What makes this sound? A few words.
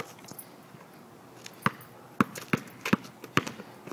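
basketball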